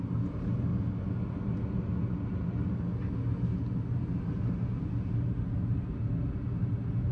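Goodman gas furnace running in heat mode, its burners firing and its motors giving a steady low hum. A single sharp click near the end as the furnace begins its shutdown.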